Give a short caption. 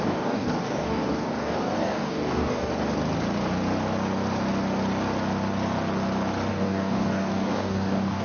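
Airboat engine and air propeller running at speed.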